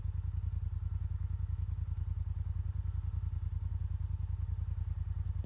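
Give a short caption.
ATV engines running: a steady low engine drone throughout.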